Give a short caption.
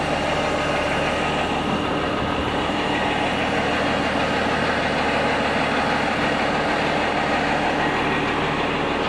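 Heavy diesel truck engine running steadily, growing gradually louder.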